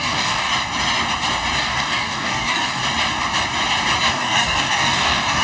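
Steady hissing rush from a heated, steaming dye vat, unbroken and even throughout.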